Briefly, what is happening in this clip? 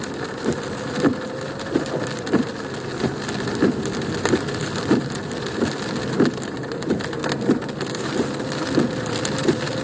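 Rain falling on a car, heard from inside the cabin: a steady hiss of water on the body and windshield.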